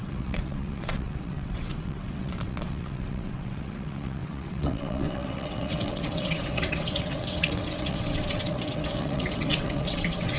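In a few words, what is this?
water tap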